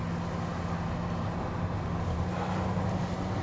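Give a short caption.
Jeep YJ engine running steadily as the Jeep drives off slowly, heard from inside the cab as a constant low drone.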